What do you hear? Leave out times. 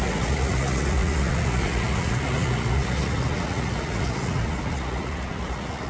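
City street traffic, led by a nearby double-decker bus's engine running with a steady low hum.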